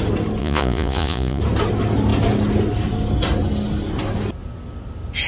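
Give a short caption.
Propane weed-burner torch with its brass valve cracked open.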